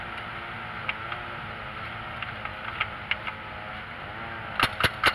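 Small clicks and knocks from a hand working a part in a truck's engine bay, then three sharp, loud clicks in quick succession near the end, over a steady background hiss.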